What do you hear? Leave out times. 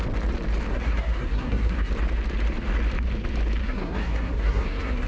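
Wind buffeting the microphone of a bike-mounted action camera, a steady loud rumble and rush, mixed with the crunch and rattle of the tyres rolling over a loose, rocky trail.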